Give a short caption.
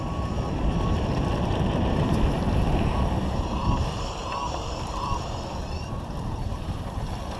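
Wind buffeting the microphone of a helmet-mounted camera on a mountain bike descending a dirt trail, with the tyres rolling over the dirt underneath.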